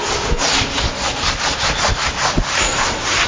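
Chalkboard duster being rubbed over a blackboard to wipe off chalk, in quick back-and-forth strokes that give a steady scratchy rhythm.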